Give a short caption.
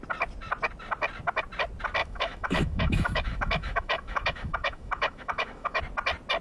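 Male red-legged partridge calling.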